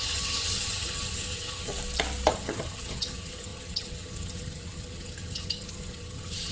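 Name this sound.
frying oil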